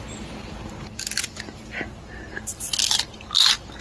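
A fresh raw pea pod being bitten and chewed close to the microphone: a few irregular crisp crunches, the loudest near the end.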